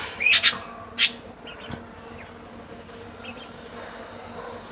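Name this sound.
budgie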